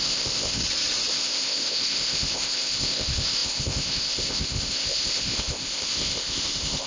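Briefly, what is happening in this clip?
BOPP adhesive tape slitting and rewinding machine running at speed.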